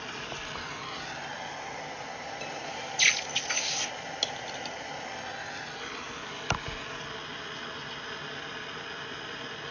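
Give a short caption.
Hand torch burning with a steady rushing hiss as a silver coin ring held in pliers is annealed in its flame.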